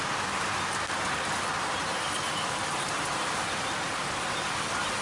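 Steady outdoor background hiss with no distinct event apart from a faint click about half a second in.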